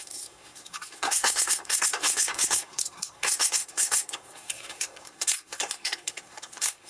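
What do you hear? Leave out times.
Workshop assembly noises.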